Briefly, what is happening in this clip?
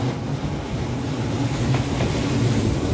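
Tobu 8000 series electric train running in alongside the platform, growing steadily louder as it draws near, with a low motor hum under the rumble of the wheels.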